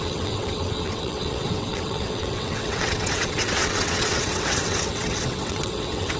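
Tortoiseshell cat eating dry kibble from a bowl: soft crisp crunching that grows more frequent about halfway through, over a steady background hiss.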